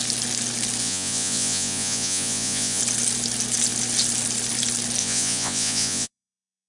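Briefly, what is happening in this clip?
Flour-coated chicken drumsticks frying in hot oil in a skillet: a steady sizzle with scattered small pops over a low steady hum.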